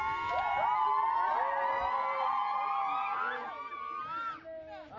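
Crowd of many voices cheering and shouting together, with calls sweeping upward just before four and a half seconds in. After a brief lull the voices swell up together again.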